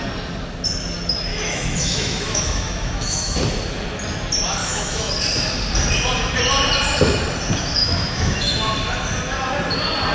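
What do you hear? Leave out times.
Futsal being played on a hardwood court in a large hall: the ball thudding off feet and the wooden floor, shoes squeaking in short chirps, and players' shouts, all echoing in the hall.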